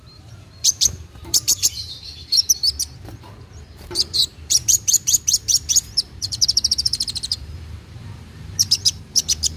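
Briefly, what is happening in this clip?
Male Van Hasselt's sunbird (kolibri wulung) singing in full voice.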